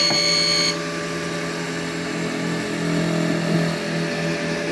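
An incubator's controller beeps for about a second. Then the egg-turning motor hums as it tilts the egg tray during a manual turn, over the incubator's steady electrical hum.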